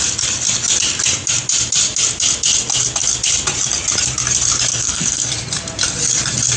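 Fresh cream being beaten in a bowl, the utensil clicking against the bowl in rapid, uneven strokes, several a second.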